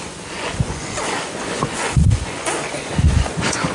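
Two dull low thuds about a second apart, with faint rustling and small clicks around them, from people moving across a stage.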